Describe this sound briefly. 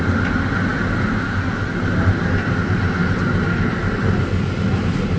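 Electric train running along the track, heard from on board.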